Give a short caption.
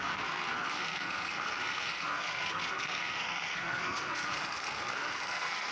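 Scroll saw running, its fine reciprocating blade cutting through a carved wooden panel to pierce out the lettering.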